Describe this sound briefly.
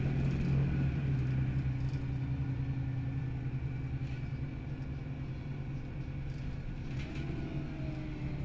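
Mercedes-Benz Citaro city bus engine idling.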